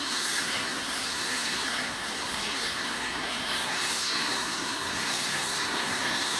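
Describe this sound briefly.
Boeing 737 airliner's twin jet engines at takeoff thrust, a steady noise through the takeoff roll and lift-off.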